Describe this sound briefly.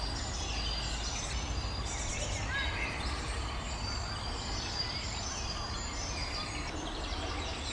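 Several songbirds singing and chirping, short repeated notes overlapping from different birds, over a low steady rumble.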